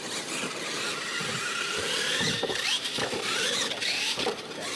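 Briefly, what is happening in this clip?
R/C monster truck motors whining, the pitch rising and falling over and over as the trucks speed up and slow down, with repeated sharp knocks from the trucks hitting the dirt and ramps.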